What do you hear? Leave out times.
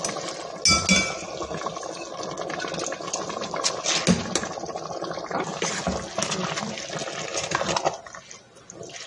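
A spoon stirring soaked rice into hot oil and tomato sauce in a metal pot: wet scraping and stirring.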